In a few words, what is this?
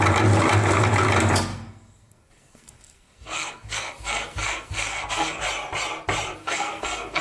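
meat grinder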